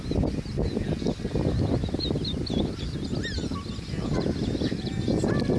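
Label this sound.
dog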